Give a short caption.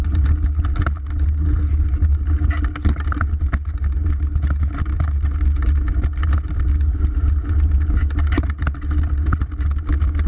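Mountain bike rattling and knocking over a rough dirt singletrack at speed, with heavy wind rumble on the GoPro's microphone.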